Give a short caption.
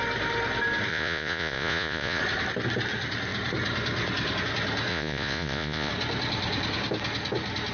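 An engine idling with a steady low rumble, with scattered sharp metal clicks and knocks from hand tools working on an excavator track roller.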